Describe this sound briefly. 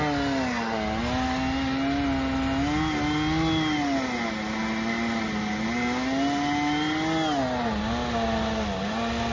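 Chainsaw running, its pitch repeatedly dipping and climbing back as it revs and bogs under load in the wood.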